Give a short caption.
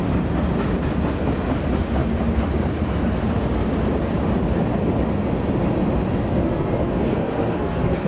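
Covered hopper cars of a long freight train rolling past on the main line: a steady, unbroken sound of steel wheels on rail.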